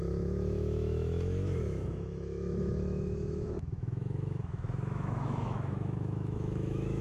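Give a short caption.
Dirt bike engine running while ridden, its pitch rising and falling as it accelerates and changes gear.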